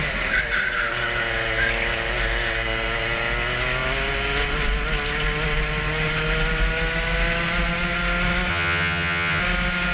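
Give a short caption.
Racing kart's two-stroke engine heard onboard, running hard around a lap.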